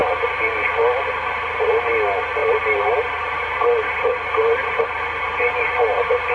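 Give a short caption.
A CB transceiver's speaker carrying a distant station's voice on upper sideband, narrow and thin, with steady band hiss underneath throughout.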